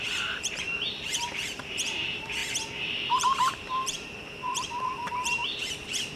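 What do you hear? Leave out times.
Common mynas chirping.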